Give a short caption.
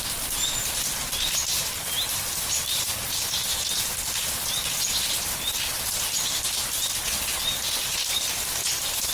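Steady rain falling, with many distinct drop splats.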